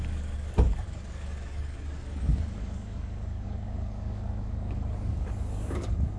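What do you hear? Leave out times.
Toyota 86's 2.0-litre four-cylinder engine idling steadily.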